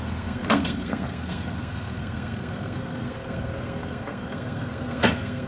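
Kubota KX080-4 midi excavator's diesel engine idling steadily, with a thin steady tone joining about halfway through. Two short, sharp knocks come through, about half a second in and again near the end.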